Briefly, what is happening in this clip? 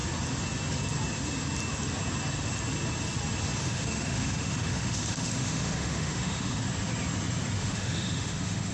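Steady low outdoor background rumble.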